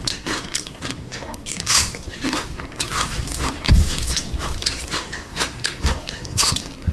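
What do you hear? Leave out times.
Close-miked eating by hand: chewing and biting mouth sounds with many small irregular clicks, and fingers squishing and mixing soft rice on a paper plate.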